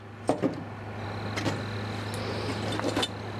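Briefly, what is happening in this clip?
Metal tongs clinking and scraping against charcoal briquettes and a metal tray as hot coals are picked up and set down.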